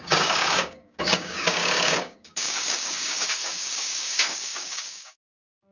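Cordless impact driver running in two short bursts on the screws of a hairpin leg's mounting plate, then a compressed-air blow gun hissing steadily for about three seconds as it blows off the metal legs.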